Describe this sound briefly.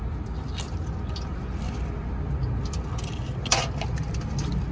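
Wet handling sounds and small clicks of snakehead fish skin being pulled off by hand.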